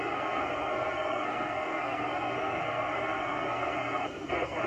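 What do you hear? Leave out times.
FM receiver hiss from an Icom IC-9700 tuned to the AO-91 satellite downlink.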